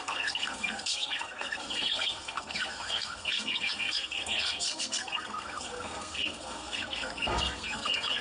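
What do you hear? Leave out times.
Several budgerigars chattering: a steady stream of quick, high chirps and warbling calls, with brief wing flutters among them.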